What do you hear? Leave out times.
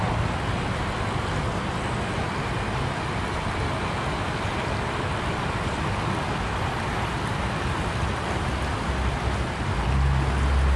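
Shallow, fast-flowing river water rushing steadily.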